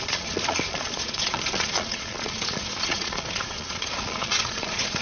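Eggs frying in a clay pan over a wood fire: a steady sizzle with scattered, irregular crackles and pops.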